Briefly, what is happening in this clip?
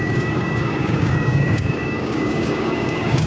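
WORX WG512 Trivac 12-amp electric leaf vacuum-mulcher running on its highest setting, sucking up leaves and shredding them with its metal impeller. A steady rush of air carries a constant high whine, with occasional faint ticks.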